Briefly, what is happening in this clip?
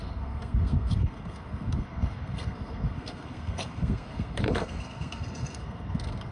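Hands working among hoses and connectors in a car's engine bay as the lines are disconnected: irregular rustling, scraping and bumping, with a few sharp clicks.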